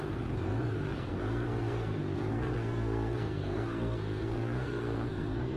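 Pit bike engine running hard under throttle, heard close from the bike itself, its note wavering up and down as the rider works the throttle over the sandy track.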